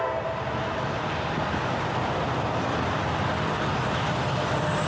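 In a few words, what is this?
freight train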